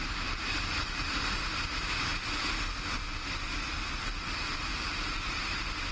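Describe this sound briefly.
Flying Fox XXL zipline trolley running fast along the steel cable, a loud, steady whirring whine, with wind rushing over the microphone underneath.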